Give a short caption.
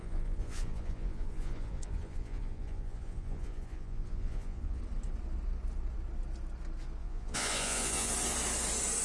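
Low, steady rumble of a MAZ-103 city bus's engine heard from on board.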